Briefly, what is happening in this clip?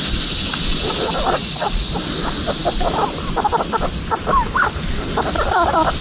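A flock of chickens clucking as they forage.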